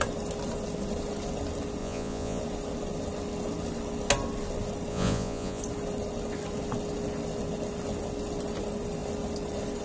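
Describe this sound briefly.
Hot chicken and potatoes sizzling in an air fryer basket while tongs pull out a grease-soaked silicone liner.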